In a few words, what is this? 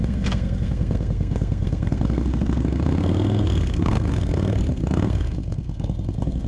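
motorcycle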